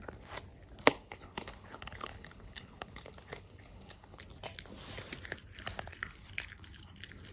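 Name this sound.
dog chewing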